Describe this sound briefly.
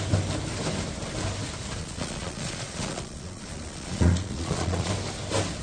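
Bakery work noise: a steady low hum under scattered knocks and clatter.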